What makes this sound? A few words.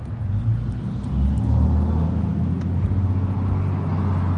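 engine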